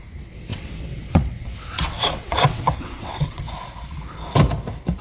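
A hand rubbing and knocking on the plastic coolant reservoir and nearby engine-bay parts: soft scraping with a few sharp clicks, the loudest about four and a half seconds in.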